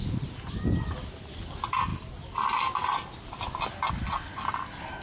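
Puppies eating from a metal bowl on concrete: irregular chewing and knocks and clatters of the bowl, loudest about two seconds in and again around three seconds.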